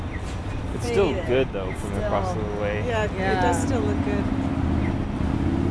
East Village, Calgary, AB, Canada - King Eddy - Heart
This is my Village
Tomas Jonsson